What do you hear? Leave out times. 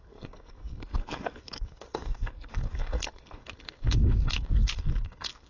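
Close-miked eating: a person chewing a mouthful of food.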